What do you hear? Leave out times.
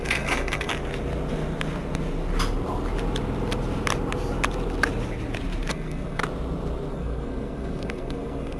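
Mercedes-Benz Citaro G C2 articulated city bus standing with its engine idling, a steady low hum with occasional light clicks.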